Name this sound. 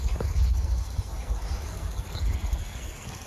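wind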